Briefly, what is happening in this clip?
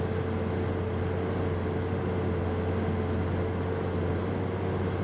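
John Deere 7800 tractor's six-cylinder turbo diesel running steadily at constant revs, heard from inside the cab, with a low drone and a steady whine over it.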